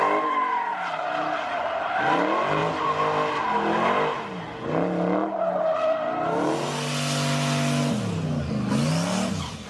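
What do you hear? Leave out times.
Car engine revving hard, its pitch sweeping up and down again and again, while the tires skid and squeal across the track.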